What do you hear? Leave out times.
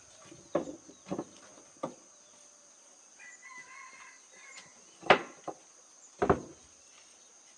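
Scattered light knocks, a few chicken clucks and a steady high insect drone.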